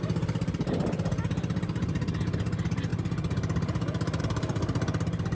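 Motorized outrigger boat's (bangka's) engine running steadily under way, a fast, even chugging.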